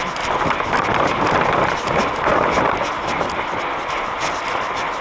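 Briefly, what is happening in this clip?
Start clock counting down.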